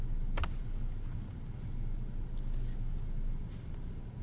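Steady low rumble of background noise on the microphone, with one sharp click about half a second in and two fainter clicks later, like a computer mouse being clicked.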